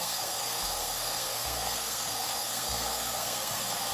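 Cordless electric right-angle ratchet wrench running steadily with a continuous motor-and-gear whir as it turns a socket on a bolt.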